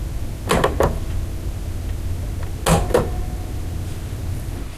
Rec + Stop 02
Recording on a vintage reel to reel recorder I found on a flea market
cassette, recorder, reel-to-reel, tape